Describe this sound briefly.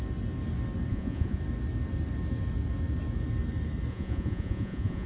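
Steady cabin noise of a Boeing 737-800 jet airliner climbing after takeoff: a low rumble and rush of air with a constant hum, heard from inside the cabin.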